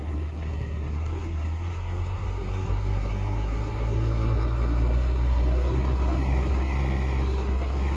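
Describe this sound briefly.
Four-wheel-drive Dodge truck's engine running as the truck drives over rough, grassy ground.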